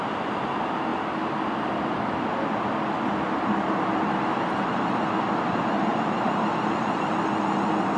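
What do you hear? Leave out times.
Siemens Desiro Class 350 electric multiple units on the move.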